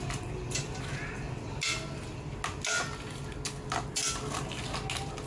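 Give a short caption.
Metal utensils and cookware knocking and scraping: scattered clinks, some ringing briefly.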